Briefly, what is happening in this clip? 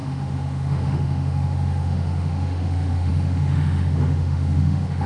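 Diesel engine of a Caterpillar hydraulic excavator running steadily under working load while digging coal, its hum swelling and easing as the machine works.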